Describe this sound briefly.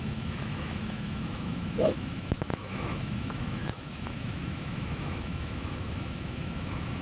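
A golf driver striking a teed ball.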